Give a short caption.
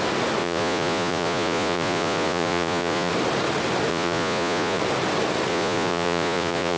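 Mountain stream rushing and splashing as it cascades over boulders in small falls: a steady, even rush of white water.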